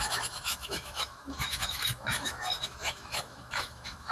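A gun-cleaning brush scrubbing the slide of a Taurus G3C pistol: quick back-and-forth scratchy strokes in the first second, then slower, scattered strokes and scrapes.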